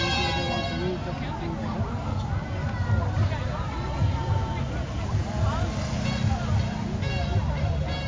Soundscapes > Urban
Climate Justice March – Gwanghwamun, Seoul
UID: KR-SEOUL-20250927-1500-001 Recorded during a climate justice march (2025기후정의행진) in central Seoul. The procession passes through Gwanghwamun and Sejong-daero with voices, whistles from traffic safety staff, laughter, horns, and surrounding traffic. Over the everyday noise of the Gwanghwamun area, voices and laughter, whistles and horns from traffic safety staff, and the overlapping footsteps of people moving together momentarily shift the rhythm of the city into a different tempo.